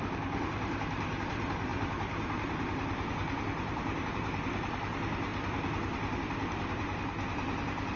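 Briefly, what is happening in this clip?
A diesel engine running steadily, driving a rice huller and polisher as they mill rice; the machine noise holds level and unchanging throughout.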